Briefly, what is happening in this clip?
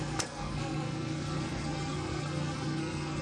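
Steady hum of running machinery in a pump and equipment room: a strong low tone over an even wash of mechanical noise.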